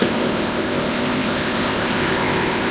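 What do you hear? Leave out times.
Pool pump motor running at the equipment pad with a steady hum, circulating water through the salt cell.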